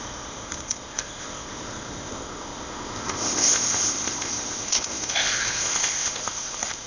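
Dashcam audio from inside a moving vehicle: a steady hiss of cabin and road noise under a faint constant high whine. A few light clicks come through, along with two short rushes of noise, one just before four seconds in and one after five. One sharp click about five seconds in is the loudest sound.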